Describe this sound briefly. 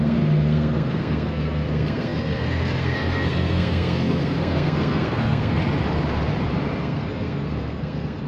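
Street traffic: motor vehicle engines passing and running close by, swelling and fading with pitch that shifts up and down.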